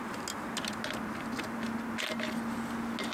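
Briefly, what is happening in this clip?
Light metallic clicks and rattles of a car window regulator's parts being handled and fitted together by hand.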